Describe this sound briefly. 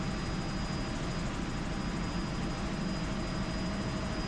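Helicopter in flight, its rotor and engine making a loud, steady noise with a few constant whining tones over it.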